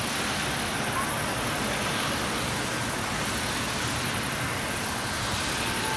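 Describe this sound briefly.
Steady outdoor background noise, even in level throughout, with a few faint short chirps scattered through it.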